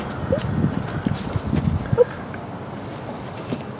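Rottweiler puppy's paws and the handler's boots shuffling and stepping on dry grass: a run of soft, uneven scuffs and taps over the first two seconds, quieter after that.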